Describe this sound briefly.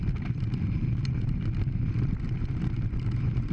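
Mountain bike descending a rough, stony track at speed: a steady, loud rumble of wind and tyre noise on the camera microphone, with frequent rattles and knocks from the bike jolting over the stones.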